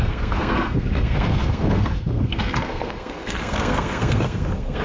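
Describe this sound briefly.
Wind buffeting the microphone of a moving mountain bike, over tyres rolling on a dirt trail and many short knocks and rattles from the bike running over bumps.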